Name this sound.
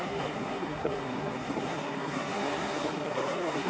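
diesel train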